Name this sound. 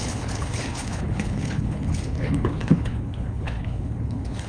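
room tone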